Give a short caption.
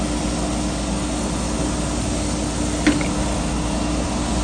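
Barbecue grill hissing steadily as marinated pork chops are laid on the hot grate, with a faint steady hum underneath.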